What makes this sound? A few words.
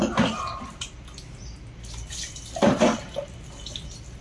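hair dryer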